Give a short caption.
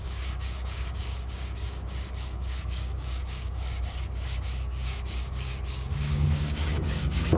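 Hand sanding of a Siamese rosewood walking stick.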